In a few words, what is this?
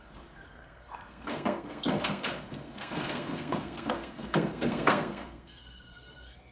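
rats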